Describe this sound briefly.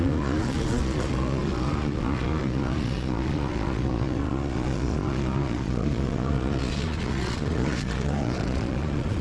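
Several dirt bike engines revving up and down over one another as riders work their bikes up a steep, rutted hill climb. The camera rider's own engine is close by.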